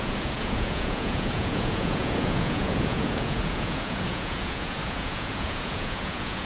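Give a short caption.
Thunderstorm with steady rain.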